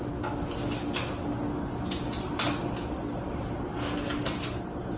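Scattered crisp snaps and crinkles as a head of cauliflower is handled in its plastic bag and its leaves are pulled off, a few separate clicks with the sharpest about two and a half seconds in, over a faint steady hum.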